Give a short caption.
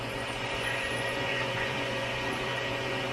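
Vintage snowmobile engine running at a steady cruise, heard from the rider's seat.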